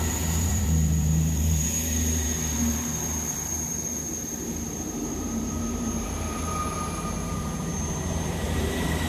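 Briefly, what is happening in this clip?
British Rail Class 158/159 diesel multiple units running slowly through a station: the deep, steady throb of their underfloor diesel engines.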